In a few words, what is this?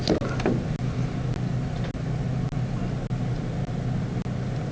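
vacuum pump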